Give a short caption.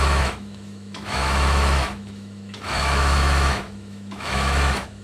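Jack four-thread overlock (serger) machine stitching a fabric edge in six short bursts of running, stopping and starting between them. A steady low hum continues through the pauses.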